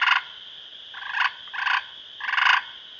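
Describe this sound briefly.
A steady high-pitched chorus of calling frogs runs throughout.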